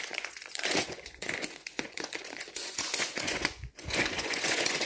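Clear plastic packaging bag crinkling as it is handled and pulled open, a dense run of crackles with a short pause about four seconds in.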